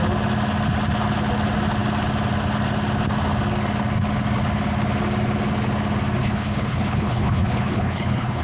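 Engine running steadily at constant speed, supplying the pressure that drives the siphoning of the well, with muddy water gushing out of the discharge pipe as a steady rush.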